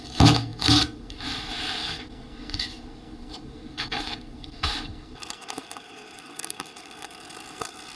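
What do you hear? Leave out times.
Utility knife blade cutting and scraping through polystyrene foam, with scattered light scratches and clicks.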